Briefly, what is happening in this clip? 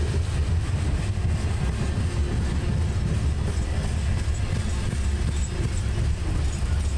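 Freight train cars, a string of open-top hopper cars, rolling steadily past: a continuous low rumble of steel wheels on rail with faint clicking.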